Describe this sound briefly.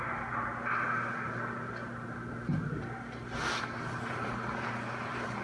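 Ice hockey practice on an indoor rink: a steady low hum under occasional sharp knocks and scrapes of pucks, sticks and skates on the ice.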